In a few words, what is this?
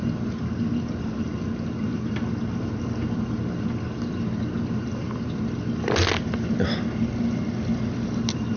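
aquarium water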